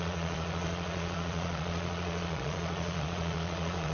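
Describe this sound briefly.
Volvo Penta diesel generator set running steadily at constant speed, an even low engine hum.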